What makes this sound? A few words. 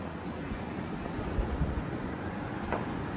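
clicks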